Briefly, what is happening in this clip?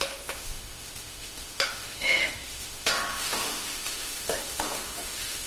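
Chopped shallots dropped into hot oil in a stainless steel kadai, sizzling at once, while a spoon stirs them with repeated clicks and scrapes against the pan, some strikes making the metal pan ring briefly.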